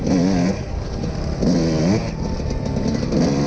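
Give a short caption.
Dirt bike engines being ridden hard, revving up and down as the throttle opens and closes and the gears change, with repeated quick rises in pitch.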